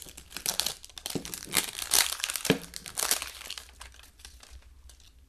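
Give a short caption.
Crinkly wrapper being torn and peeled off a plastic Hatchimals toy egg by hand.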